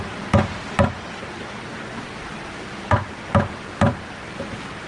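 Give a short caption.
A tool striking wood.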